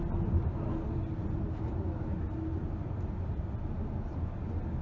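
Kobe Port Liner rubber-tyred automated guideway train running at speed, heard from inside the car: a steady low rumble of the tyres on the guideway. A faint steady tone in the running noise fades out about two and a half seconds in.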